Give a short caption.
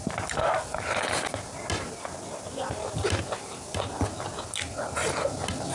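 Close-miked eating by hand: wet chewing, lip smacks and sharp sticky clicks at an irregular pace, with fingers mixing rice and curry on a plate.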